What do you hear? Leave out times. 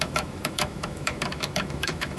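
Front-panel transport push-buttons of a Luxman K-351 cassette deck clicking as they are pressed over and over, in quick bursts of several clicks with short pauses between. The STOP button is broken.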